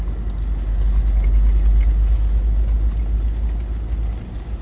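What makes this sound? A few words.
car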